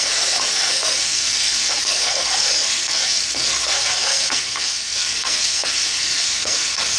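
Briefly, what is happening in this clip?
Diced tilapia, chicken and skirt steak sizzling steadily in hot oil in a wok, stirred with a spatula that clicks and scrapes against the pan.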